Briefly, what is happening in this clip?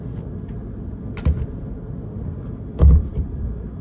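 Tableware and a bottle being handled on a wooden table close to the microphone.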